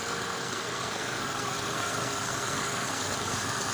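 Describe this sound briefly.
Mercedes-Benz M111 2.2-litre four-cylinder petrol engine idling steadily, heard close up in the engine bay.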